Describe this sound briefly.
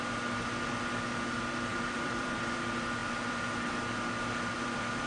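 Steady mechanical whir, like a running fan, with a constant low hum and a constant higher tone over it, unchanging and without pauses.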